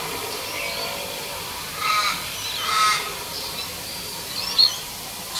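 Crow cawing twice, about a second apart, followed by a few high chirps from a small bird.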